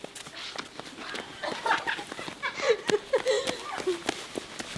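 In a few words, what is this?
voices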